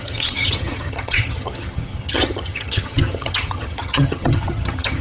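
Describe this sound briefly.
Close-up eating sounds: a person chewing and biting mouthfuls of curried fish and rice eaten by hand, with irregular wet clicks and small crunches.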